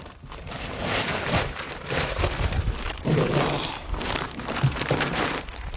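Large sack of deer feed crinkling and rustling as it is handled and lifted out of a pickup bed, with scattered crackles.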